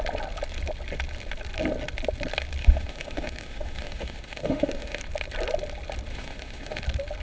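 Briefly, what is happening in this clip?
Water sloshing and bubbling around a snorkeller's camera.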